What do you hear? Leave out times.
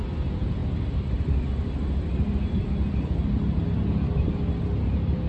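Steady low outdoor rumble with a faint, even hum running through it.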